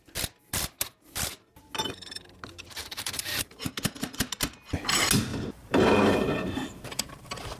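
Metal clicks, knocks and scraping from work on a classic car's rear axle as the axle-retaining nuts come off and the axle shaft is worked out of the housing. A louder, longer scraping stretch comes a little past halfway.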